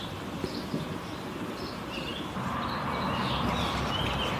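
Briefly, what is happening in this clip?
Outdoor garden ambience.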